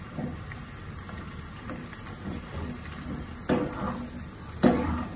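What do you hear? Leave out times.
Cornflour-coated corn kernels deep-frying in hot oil with a steady sizzle, stirred with a perforated steel skimmer in a steel pan.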